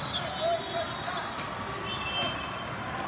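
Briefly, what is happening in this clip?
Busy indoor volleyball hall: many overlapping voices of players and spectators, with short high tones scattered through.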